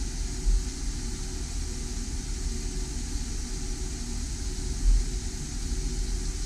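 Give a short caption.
Laser engraver running as it engraves a glass turned on its rotary attachment: a steady machine whir and hum with hiss, broken by a few short low thumps.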